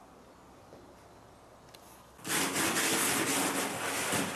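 Paintbrush scrubbing watery white paint onto a rough concrete wall in rapid strokes, starting about halfway in.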